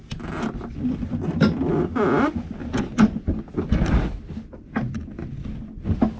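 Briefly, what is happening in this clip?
Irregular knocks, clunks and rustling from close handling, with a clatter of hard objects against wood and metal.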